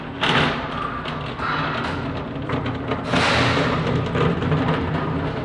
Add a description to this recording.
atmo im baumarkt, mittags im frühjahr 07, soundmap nrw: social ambiences, topographic fieldrecordings